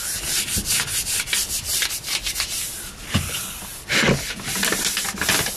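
Palms rubbing and smoothing a sheet of drawing-pad paper over a gel printing plate: soft, dry, scratchy swishing in uneven strokes, burnishing the paper to lift the leftover paint off the plate.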